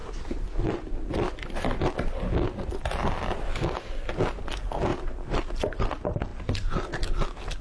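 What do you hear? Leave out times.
A person biting and chewing mouthfuls of frozen matcha ice.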